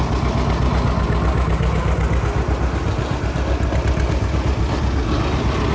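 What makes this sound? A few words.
tractor engine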